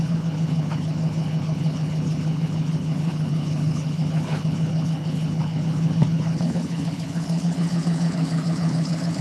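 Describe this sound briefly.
1979 International Harvester Scout's 345 V8, breathing through new Thrush glasspack mufflers, is started.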